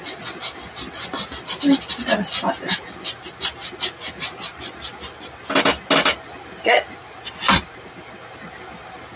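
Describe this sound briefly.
Paintbrush scrubbing acrylic paint onto a canvas in quick scratchy strokes.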